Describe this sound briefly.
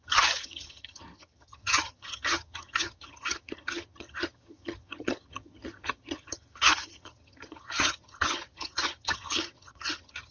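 Crunching and chewing of crispy fried chicken: rapid runs of sharp crunches with a few brief pauses.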